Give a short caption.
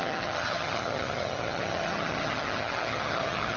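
Ryobi 40-volt brushless cordless push mower running and cutting grass: an even motor-and-blade hum that sounds like an industrial fan.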